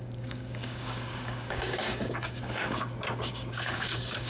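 Short scratchy scraping and crackling strokes, starting about one and a half seconds in, as a small pointed craft tool picks and peels a paper price label off an unfinished wooden oval plaque.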